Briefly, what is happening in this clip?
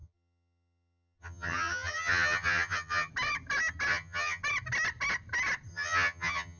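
Female junglefowl's cackling call, used as a lure to draw in males: rapid repeated clucking notes in two runs, a short one.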